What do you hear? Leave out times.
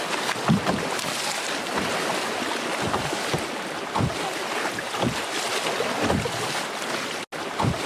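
Rough whitewater rushing and splashing around an open canoe running rapids, with heavy wind noise on the microphone and repeated low thumps.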